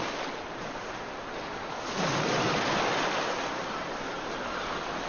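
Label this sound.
sea waves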